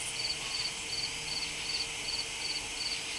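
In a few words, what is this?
cricket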